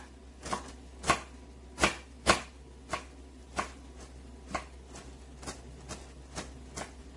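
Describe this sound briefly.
A kitchen knife chopping garlic on a wooden cutting board.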